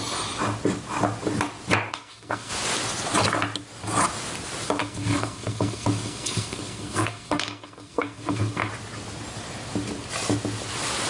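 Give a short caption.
Wooden bench dogs being pushed up and slid in their holes in a wooden workbench top. They make a run of sharp wooden knocks and clicks with rubbing between them, broken by short pauses. The dogs are laminated ebony and walnut dowels.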